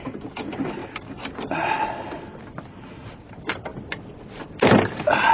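Curved-jaw locking pliers clamped on an AMC Rebel's dash-mounted ignition switch collar, clicking and scraping metal on metal as they are worked to turn the switch. There is one loud sharp snap about five seconds in as the pliers' grip slips.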